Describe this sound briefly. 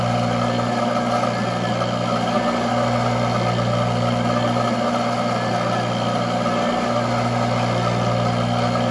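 Dyna Myte 2800 CNC milling machine cutting aluminium with an end mill.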